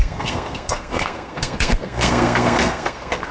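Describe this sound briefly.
Metal utensil scraping and clicking against a pan as browning turkey sausage and onions are stirred and broken up.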